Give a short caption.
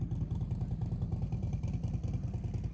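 A motorcycle engine running steadily at low revs, a loud, rapid low-pitched pulsing that holds even without rising or falling.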